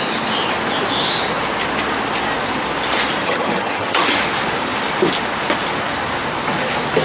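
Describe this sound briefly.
Birds chirping now and then over a steady hiss of beef sizzling on a grill. A few sharp pops come from the fire.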